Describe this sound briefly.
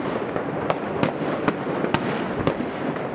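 Many fireworks going off at once across a city: a dense, unbroken crackle of overlapping bangs and pops, with frequent sharp reports standing out.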